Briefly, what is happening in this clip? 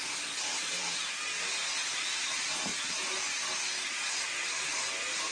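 Power tools grinding a steel dagger blade in several edited passes.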